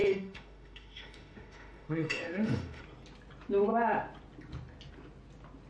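Light clinks of cutlery against plates during a meal at a table, in between a few short bursts of Thai speech, which are the loudest sounds.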